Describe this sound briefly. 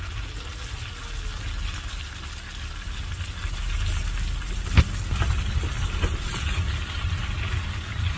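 Tongue sole fish pieces deep-frying in hot oil in a shallow iron pan, a steady sizzle and crackle.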